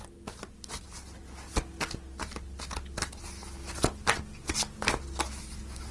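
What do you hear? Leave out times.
A tarot deck being shuffled by hand.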